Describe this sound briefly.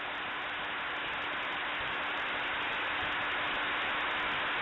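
Zahoransky C235 CNC brush drilling and tufting machine running.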